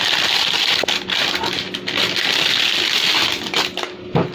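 Thin clear plastic bag crinkling and rustling as a roll of thermal sticker labels is pulled out of it, with a few light knocks.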